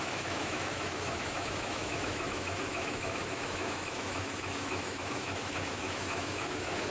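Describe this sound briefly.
High-speed automatic assembly lines for 08B roller chain running: a dense, steady metallic clatter of the assembly machines and moving chain, over a low steady hum.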